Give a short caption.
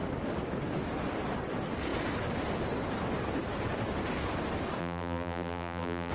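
Wind buffeting the microphone over the steady wash of choppy sea water.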